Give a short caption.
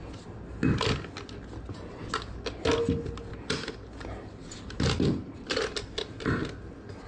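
Irregular metal clicks and knocks as an ECM blower motor and its steel mounting bracket are handled and fitted by hand, with tools knocking against the floor.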